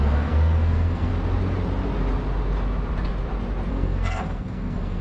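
Steady low rumble and hiss of unknown origin throughout, with a short sharp knock or clink about four seconds in as the radiator is worked up out of its mounts.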